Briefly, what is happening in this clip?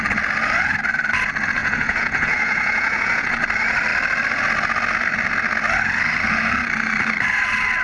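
HSP XSTR Pro RC buggy's electric motor and gearing whining, the pitch rising and falling over and over as the throttle is worked, over the rumble of small tyres on asphalt, heard from a camera mounted on the car.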